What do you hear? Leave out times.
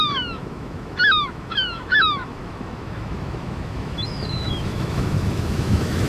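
Seaside ambience: gulls calling over the wash of surf.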